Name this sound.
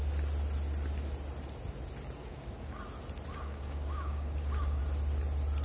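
crow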